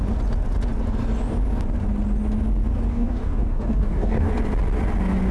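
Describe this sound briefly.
The Dominator 3 armoured storm-chasing truck driving on a dirt road: steady engine and road noise with a low rumble and a faint engine hum that shifts slightly in pitch.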